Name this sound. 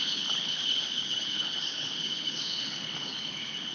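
birds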